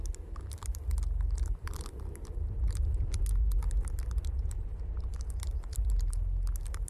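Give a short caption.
Irregular crackling and crunching, from a burning wooden pallet and from footsteps and gear handling in snow, over a steady low rumble.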